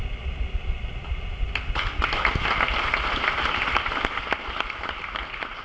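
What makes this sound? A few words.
audience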